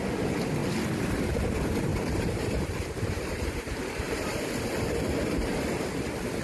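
Wind gusting across the microphone over the wash of sea waves on shore rocks.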